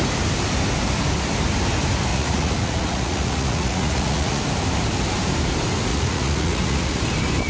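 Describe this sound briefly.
Flood water pouring through the lifted spillway gates of a dam and crashing down the spillway in a loud, steady rush.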